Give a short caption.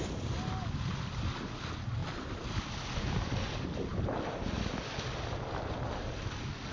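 Wind buffeting the microphone, over water rushing and splashing along the bow of a small sailboat under way.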